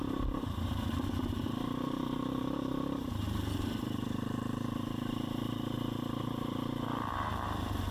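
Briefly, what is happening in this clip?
Pit bike's single-cylinder four-stroke engine running close to the microphone as the bike is ridden at low speed, the pitch rising and falling again and again with the throttle.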